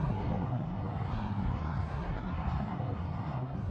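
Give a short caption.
Steady low rumble of wind buffeting the camera's microphone, with a few faint gusts.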